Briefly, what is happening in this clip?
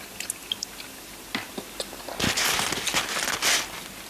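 Fried plantain being chewed, faint and close.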